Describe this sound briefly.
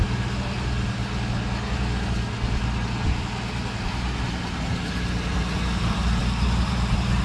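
A car engine idling steadily, a low, even rumble.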